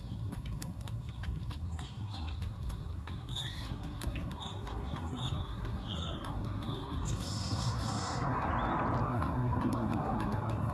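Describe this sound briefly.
Small birds chirping in short, repeated high notes over a low background rumble, with scattered faint clicks.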